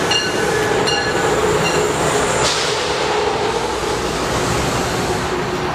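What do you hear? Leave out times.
Amtrak electric passenger train passing close along a station platform, with a steady rushing rumble of wheels on rail.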